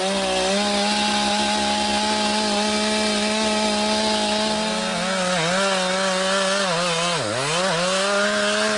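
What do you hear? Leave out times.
Chainsaw running at high revs while cutting into a tree trunk, its pitch dipping several times as the chain bogs down in the wood and recovering.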